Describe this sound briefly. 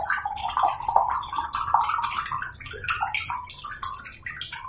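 Tap water running and splashing.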